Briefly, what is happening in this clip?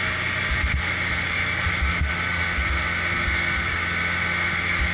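1988 Ski-Doo Safari Citation 250 snowmobile's two-stroke engine running steadily under way, with a steady high whine and frequent knocks and thumps as the sled rides the trail.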